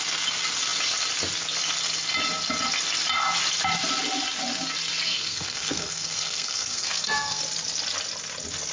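Butter sizzling steadily in a hot frying pan while a wire spider skimmer stirs a beef stew in a cast-iron casserole, with a few light metal clinks about three seconds in.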